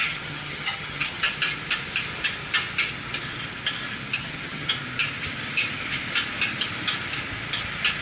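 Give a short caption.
Char kway teow (flat rice noodles) sizzling in a wok over a charcoal stove, with quick scraping and clanking of a metal spatula against the wok as they are stir-fried.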